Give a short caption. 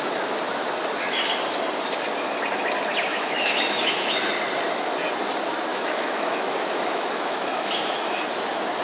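Steady outdoor ambience: an even background hiss with insects droning at a few constant high pitches.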